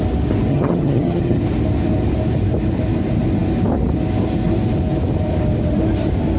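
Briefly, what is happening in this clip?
Old Indian Railways suburban EMU train running, heard from on board.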